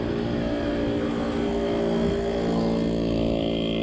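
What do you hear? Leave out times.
Motor vehicle traffic heard from a moving bicycle, with a low rumble of wind and road throughout.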